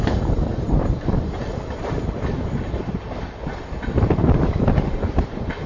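Moving Indian Railways passenger train heard from an open coach window: a steady running rumble with the wheels clacking over rail joints, loudest about three and a half to four and a half seconds in.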